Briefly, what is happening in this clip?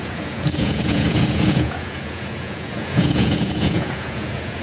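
Industrial single-needle lockstitch sewing machine stitching two fabrics joined through a fabric joint folder, over a steady motor hum.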